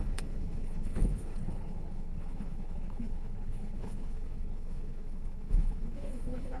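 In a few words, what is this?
car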